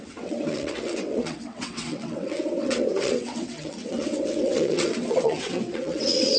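Uzbek tumbler pigeons cooing: about four throaty coo phrases in a row, each lasting about a second. Light clicks of beaks pecking grain run underneath.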